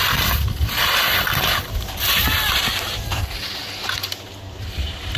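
Ski edges scraping and carving on firm snow through three quick slalom turns, each turn a hissing scrape about a second long, with a sharp knock during the second.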